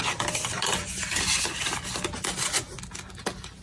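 Hands handling a laminated card, the plastic pockets of a cash binder and paper banknotes: soft rustling and crinkling, with a few sharp taps and clicks about a second apart.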